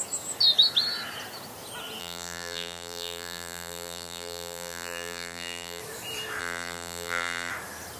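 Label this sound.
birds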